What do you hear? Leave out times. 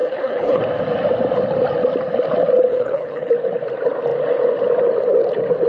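Underwater sound of rough surf churning over a rocky shore, picked up by a camera in a waterproof housing: a muffled, steady rushing with a low droning note through it and scattered clicks and crackles.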